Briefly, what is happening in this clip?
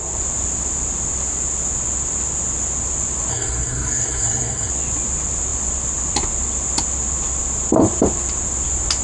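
Piston rings being fitted to an outboard piston with ring expansion pliers.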